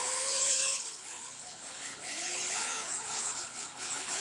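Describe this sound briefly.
Several radio-controlled short-course trucks racing on a dirt track, their motors whining up and down in pitch as they speed up and slow through the corners, over the hiss of tyres on the dirt.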